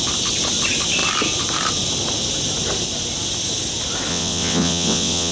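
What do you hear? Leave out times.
Outdoor ambience.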